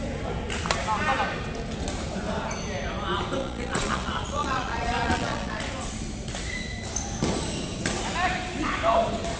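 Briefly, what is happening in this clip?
Badminton rackets striking a shuttlecock during a doubles rally: sharp cracks at irregular intervals, ringing in a large hall, with people's voices talking and calling out at times.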